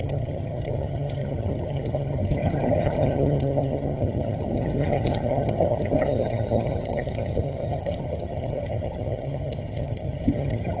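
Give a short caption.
Muffled underwater rumble and bubbling from air streaming out of Sea Trek diving helmets fed by a surface air hose, heard with the camera underwater. A few faint clicks are scattered through it.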